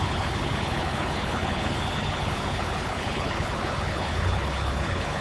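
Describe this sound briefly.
2008 Buick Lucerne's 4.6-litre Northstar V8 idling steadily with the hood open.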